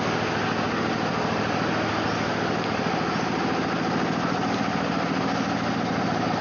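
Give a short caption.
A steady engine-like hum running without change under constant outdoor background noise.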